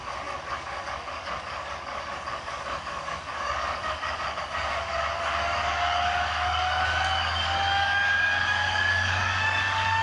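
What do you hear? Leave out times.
ČD class 854 diesel railcar pulling away from the platform with its coaches.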